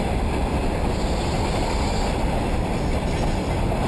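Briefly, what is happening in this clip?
Steady low rumbling noise of wind buffeting the microphone.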